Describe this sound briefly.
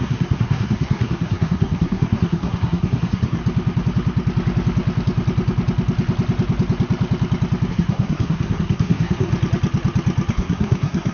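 Outrigger fishing boat's small engine running steadily, with a fast, even beat of firing strokes that does not change throughout.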